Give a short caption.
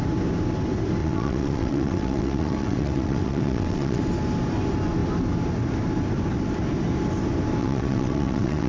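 Steady low roar inside the cabin of a Boeing 787 Dreamliner in flight, from its engines and airflow, with a faint steady whine above it.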